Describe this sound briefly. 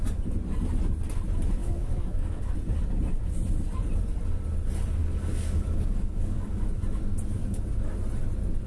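Steady low rumble of a bus driving along, heard from inside the cab: engine and road noise.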